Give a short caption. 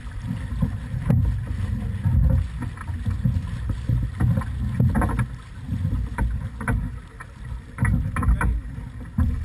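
Sailing yacht under way: wind gusting on the microphone and water rushing past the hull, with scattered knocks and clicks.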